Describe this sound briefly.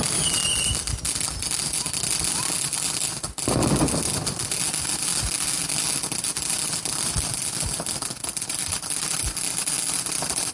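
Consumer fireworks going off at ground level: a dense run of crackling and popping with several louder bangs.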